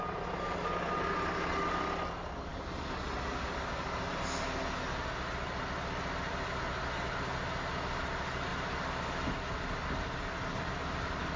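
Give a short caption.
Heavy wrecker's diesel engine running steadily while its boom and winch line are worked.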